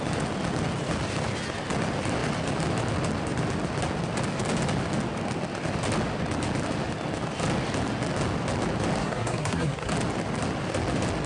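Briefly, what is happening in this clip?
Mascletà firecrackers (masclets) strung on overhead cords exploding in a dense, unbroken rattle of bangs.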